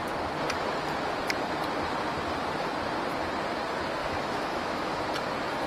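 Steady, even rushing noise, like nearby running water or wind, with a few faint high ticks.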